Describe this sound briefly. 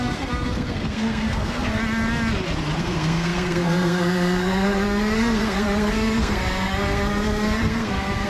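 IAME SSE 175cc two-stroke kart engine, unrestricted on a 30 mm Dellorto carburettor, running hard on track, its pitch rising and falling again and again as the kart accelerates and slows through the corners. It runs butter smooth.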